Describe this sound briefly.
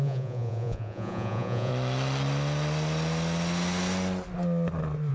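Car engine revving hard on a track lap: the pitch climbs through each gear and drops sharply at each shift or lift, several times over, with some steadier stretches at high revs.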